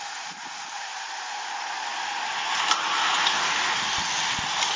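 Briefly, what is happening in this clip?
A bunch of road-racing bicycles riding past: the steady hiss and whirr of tyres and freewheels.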